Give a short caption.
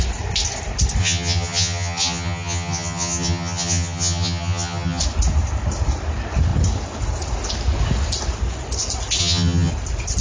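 Heavy rain falling steadily on pavements and grass.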